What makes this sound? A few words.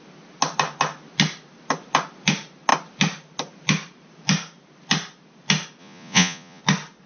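hammer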